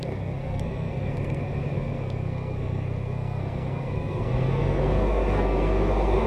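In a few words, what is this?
truck engine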